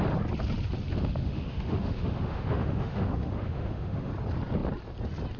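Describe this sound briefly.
Wind rushing over the camera microphone as a mountain bike rides a dirt trail at speed, with a constant low rumble from the tyres and frequent knocks and rattles from the bike bouncing over the ground.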